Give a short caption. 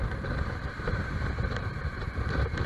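Motorcycle engine running while the bike is ridden, heard from an onboard microphone, with wind noise.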